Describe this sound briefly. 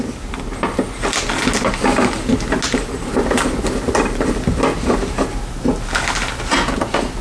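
Small screwdriver turning the screws of a plastic wall switch plate, with irregular clicks and short scrapes as the tip works in the screw slots and the plate is handled.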